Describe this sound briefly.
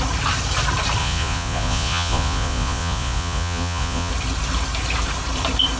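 Egg-topped dough with fried chicken sizzling under the closed glass lid of a red electric round grill: a steady hiss with scattered sharper pops and crackles.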